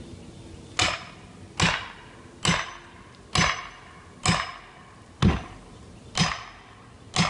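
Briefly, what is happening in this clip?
A splitting maul being hammered into the felling cut of a pine tree as a wedge.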